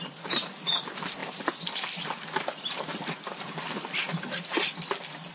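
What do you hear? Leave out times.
A feeding flock of garden birds, starlings among them: busy high chirps and chatter, wing flutters, and many sharp pecking and scrabbling clicks throughout.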